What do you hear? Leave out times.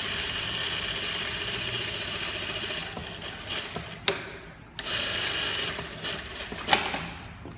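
Sakura Stitch industrial single-needle lockstitch sewing machine sewing pintucks through a folder attachment, running in bursts.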